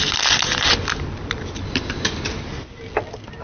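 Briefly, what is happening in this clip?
Close rustling and crinkling with many sharp crackles, like something being handled right against the microphone.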